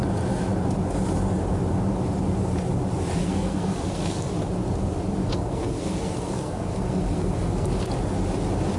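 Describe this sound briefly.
Steady low road and tyre rumble heard inside the cabin of a Porsche Taycan electric car driving on a country road.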